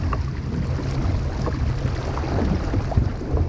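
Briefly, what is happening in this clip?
Sailboat under spinnaker moving through the water: steady wind and water noise, with frequent short knocks and thumps from the deck and rigging.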